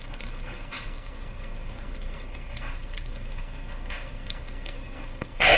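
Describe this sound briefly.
Small dog licking and smacking its lips on sticky peanut butter: a string of short wet clicks.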